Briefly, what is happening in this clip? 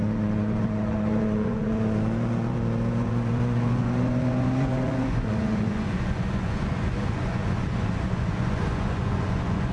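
BMW E46 M3's straight-six engine with a GruppeM intake and SMG II gearbox, heard from inside the cabin at motorway speed.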